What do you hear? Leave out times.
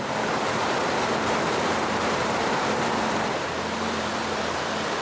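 Rushing mountain creek.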